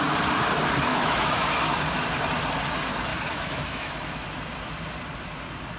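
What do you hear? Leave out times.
Miniature 7¼-inch gauge locomotive and its passenger cars running on the track, a steady rumble and clatter that fades as the train moves away.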